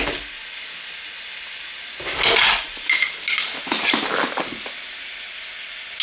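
A few light clinks and knocks at irregular intervals, some with a short ring, and a brief rustle about two and a half seconds in.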